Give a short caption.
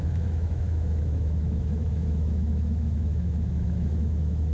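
A light aircraft's piston engine and propeller running steadily at climb power, heard from inside the cockpit as a loud, even drone.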